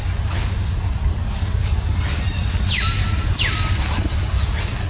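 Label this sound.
animal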